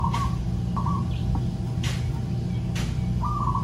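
A bird calling in the background: three short warbling calls, one at the start, one about half a second in and one near the end, over a steady low hum.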